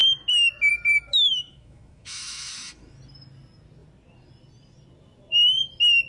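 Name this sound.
magpie-robin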